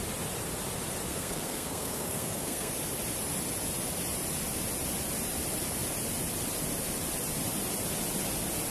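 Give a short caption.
Steady rushing of a mountain river's rapids, the water pouring over boulders in a narrow gorge.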